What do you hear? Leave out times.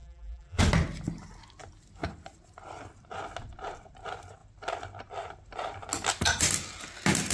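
Nuts being loosened with a 10 mm wrench on a motorcycle's turn-signal bracket: irregular metallic clicks and clinks of the wrench and small metal parts, in scattered clusters.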